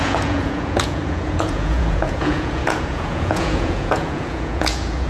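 Black patent stiletto heels, worn down to their metal nails, clicking on asphalt with every step: a very loud clip-clop at about three steps every two seconds.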